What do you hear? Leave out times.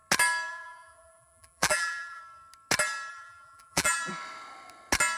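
Suppressed KelTec P17 .22 LR pistol fired steadily at steel plates with subsonic rounds.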